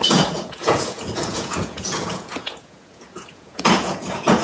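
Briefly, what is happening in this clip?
Cat licking a creamy lickable treat from a squeeze pouch held to its mouth: irregular wet licks and mouth sounds in short spells.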